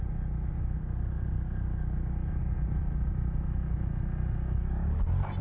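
Motorcycle engine running steadily while riding. About five seconds in the bike crashes: a short burst of scraping and knocking noise as it goes down on the road.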